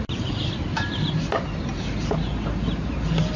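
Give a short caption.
Cleaver chopping a green papaya on a wooden chopping board: about six sharp, irregular knocks, three of them louder than the rest.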